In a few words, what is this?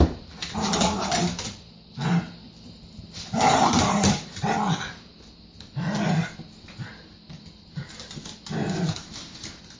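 dog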